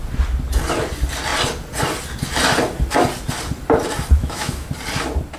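Wooden spatula stirring granulated sugar, jaggery pieces and a little water in a non-stick pan, giving repeated gritty scraping strokes as the sugar and jaggery begin to dissolve into syrup.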